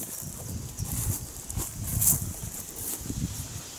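Soft, irregular footfalls on grass, with a few brief rustles of plants brushing past.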